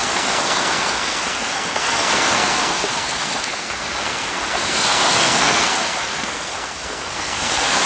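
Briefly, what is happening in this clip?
Small surf washing onto the Sea of Azov shore.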